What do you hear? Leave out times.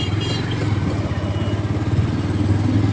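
Road noise from riding along a street in a moving vehicle: a continuous rumble of wind and running.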